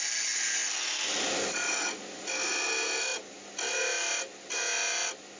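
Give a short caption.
Bench disc sander grinding a wooden block with an inlaid metal strip.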